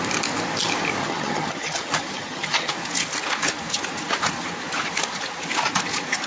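Eggs being cracked one after another into a glass baking dish: sharp, irregular clicks and cracks of eggshell, about two a second.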